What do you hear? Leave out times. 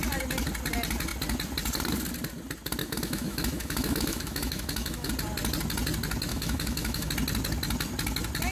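Harley-Davidson V-twin motorcycle engine idling with a steady, rapid loping rumble.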